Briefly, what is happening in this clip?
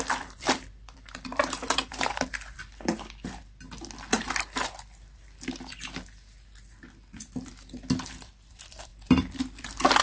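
Hands squeezing, folding and pulling apart a large mass of glittery slime in a glass dish.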